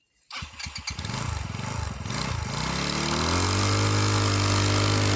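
Sharmax SN-280 snowmobile engine starting about half a second in, running unevenly at first, then revving up and holding steady high revs as the stuck sled works its way out of deep snow.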